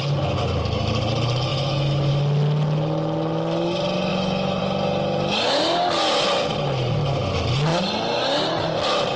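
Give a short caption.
Car engine running through an SLP LM1 exhaust with an off-road X-pipe and Hooker equal-length headers.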